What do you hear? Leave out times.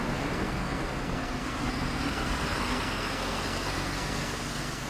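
Busy city-street road traffic: vehicle engines running and passing close by, with a steady low rumble.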